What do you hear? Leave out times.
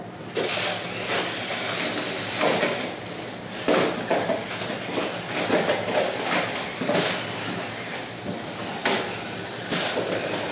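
Two Lego combat robots fighting: the electric motors of their drives and spinning weapons whine, rising and falling, while the spinners and Lego plastic parts clatter and knock against each other many times.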